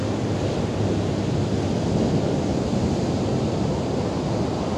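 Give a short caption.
Ocean surf breaking and washing up a sand beach: a steady rush of waves that swells and eases.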